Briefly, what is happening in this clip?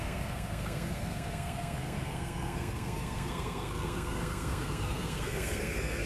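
New Holland combine harvester's engine and machinery running steadily: a low drone with a rushing noise above it.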